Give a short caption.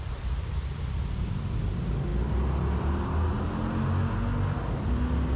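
Small waterfall pouring over a concrete weir and splashing onto wet rocks.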